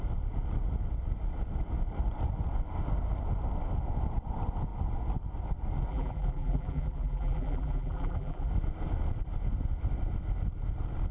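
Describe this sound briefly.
Motorcycle riding steadily at road speed: the engine runs at an even pace under a heavy rumble of wind on the microphone, with tyre and road noise.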